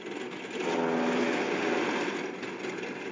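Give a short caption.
Electric chaff cutter running steadily, chopping green grass as it is fed into the chute.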